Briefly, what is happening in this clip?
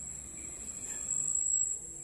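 Insect trilling steadily at a high pitch.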